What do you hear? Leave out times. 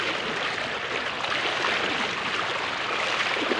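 Shallow, fast-flowing stream running over lahar sand and stones: a steady rush of water.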